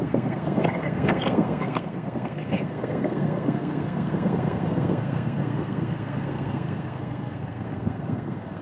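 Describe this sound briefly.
Wind buffeting the microphone of a moving vehicle.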